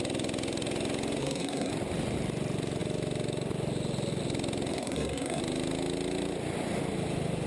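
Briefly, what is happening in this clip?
Rental go-kart's engine heard close up from on board, revving up in long rising sweeps on the straights and dropping back for the corners, several times over, over a steady low rumble.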